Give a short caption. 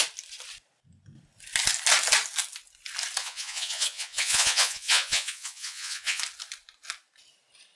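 Honeycomb-core cardboard packaging being crushed and torn by hand, its thin paper cells crunching and crackling.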